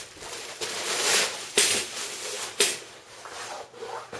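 Rustling and rubbing from handling a padded tripod bag still in its cellophane wrap, with two sharper crinkles about two and three seconds in, then quieter handling.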